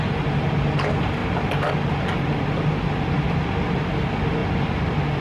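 Steady, fairly loud mechanical hum and whir, like a running fan or air-conditioning unit. A few faint clicks about a half and one and a half seconds in come from small makeup items being handled.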